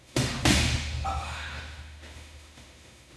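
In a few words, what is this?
focus mitts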